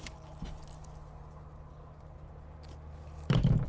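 A few faint snips of small scissors cutting a trailing vine's stems, then a single louder thud about three and a half seconds in as the scissors are set down on the table.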